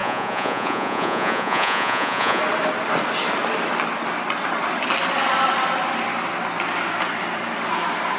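Youth ice hockey game in play: a steady wash of rink noise with scattered sharp clacks, the loudest near the end, and faint distant shouts.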